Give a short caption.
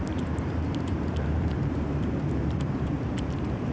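A tabby kitten chewing and lapping wet cat food, many small quick clicks and smacks scattered throughout, over a steady low background rumble.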